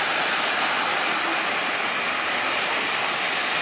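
Cars driving through deep floodwater, their tyres throwing up a steady rushing spray of water.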